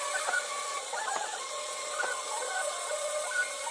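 CNC-converted PM-25MV mill running a toolpath through a wooden block. Its stepper motors sing in short steady tones that jump from pitch to pitch as the axes change speed, over the steady hiss of the spindle and cutter.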